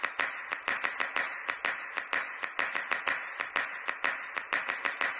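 Rapid run of sharp, dry clicks, about six a second and unevenly spaced.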